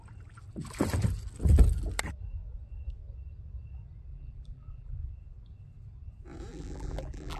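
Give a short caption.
Water and kayak handling sounds: short splashes, scrapes and knocks against the hull, coming in separate bursts.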